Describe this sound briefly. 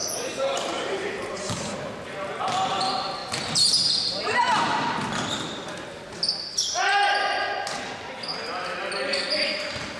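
Basketball game in a sports hall: players and spectators call out while the ball bounces on the court floor.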